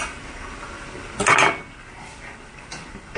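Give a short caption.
A knife blade and wooden chopsticks clinking and scraping against a metal wok during a stir-fry: three sharp clatters.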